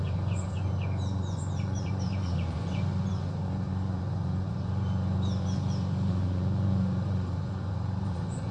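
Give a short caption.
Small birds chirping in many short, quick calls throughout, over a steady low hum.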